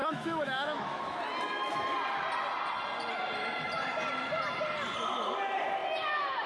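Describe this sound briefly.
Basketball bouncing on a hardwood gym floor during play, with many overlapping voices of players and spectators carrying through the large gym.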